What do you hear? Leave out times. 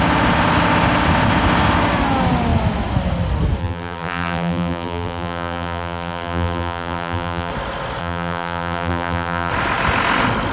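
Massey Ferguson 3545 tractor's diesel engine running while the tractor is driven.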